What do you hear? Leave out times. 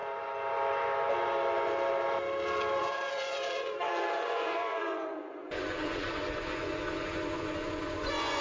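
Locomotive air horns sounding in a quick run of edited clips, each a held multi-note chord over the noise of passing trains.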